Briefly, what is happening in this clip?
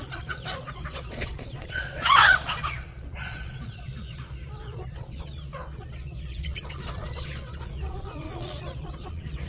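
A large flock of free-ranging chickens clucking and calling while they forage.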